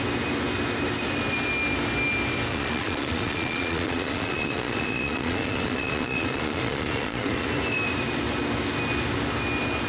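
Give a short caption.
A steady mechanical drone with a low hum and a thin, slightly wavering high whine above it, unchanging throughout.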